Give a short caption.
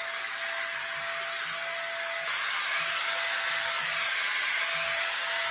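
INGCO SPG3508 450 W electric HVLP spray gun running while spraying paint: a steady whine from its turbine motor over the hiss of air and atomised paint.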